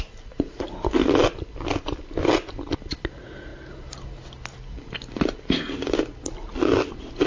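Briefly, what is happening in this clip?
Whole pickled cucumbers bitten and chewed close to the microphone: a run of irregular, crisp, wet crunches with short pauses between bites.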